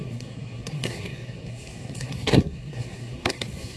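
A stack of comic books being handled and set down: a few short paper slaps and knocks, the loudest a thump about two and a half seconds in, over a steady low hum.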